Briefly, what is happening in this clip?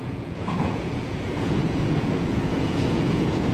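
Sydney Trains Waratah double-deck electric train running past the platform at speed.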